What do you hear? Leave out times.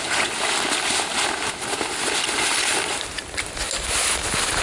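Rustling and handling of a backpack and its straps.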